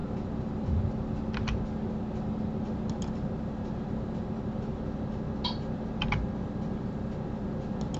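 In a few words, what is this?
computer keyboard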